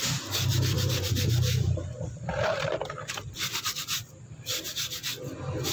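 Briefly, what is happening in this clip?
Stiff plastic-bristled brush scrubbing a wet, soapy rough stone held in the hand, in bursts of quick strokes with short pauses between them.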